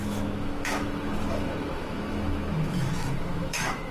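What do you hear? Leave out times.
Metal spoon stirring thick spinach gravy with paneer in a metal kadhai, with soft squelching and a few sharp clinks of the spoon against the pan.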